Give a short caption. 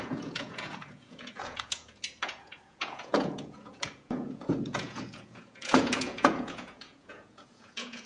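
Plastic miniature circuit breakers clicking and knocking as they are snapped onto the DIN rail of a three-phase distribution board. The sounds come in irregular clusters of handling noise with pauses between.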